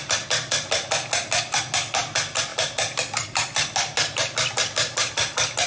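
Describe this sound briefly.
Fork whisking beaten eggs in a stainless steel bowl.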